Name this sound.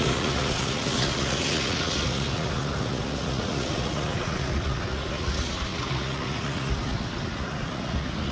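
freight train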